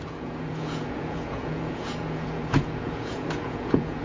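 Scattered light knocks and clicks of hands working at a kitchen counter, about half a dozen spread through the middle and end, over a steady low hum.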